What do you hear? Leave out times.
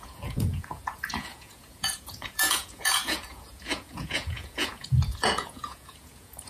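Metal spoons clinking and scraping irregularly against ceramic bowls of okroshka, a cold soup, mixed with the mouth sounds of two people eating.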